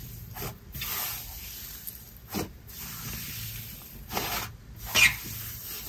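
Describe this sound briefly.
Cloud slime being pressed, folded and stretched by hand, giving irregular soft crackling sizzles and small clicks and pops.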